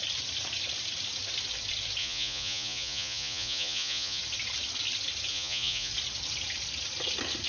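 Chicken in soy-sauce gravy boiling hard in a frying pan: a steady bubbling sizzle with crackles, a spatula stirring through it, and a few light knocks near the end as a glass lid goes on.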